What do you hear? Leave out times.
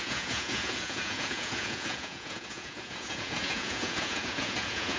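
Freight train of open gondola wagons rolling past, steel wheels clattering over the rail joints with a steady rumble.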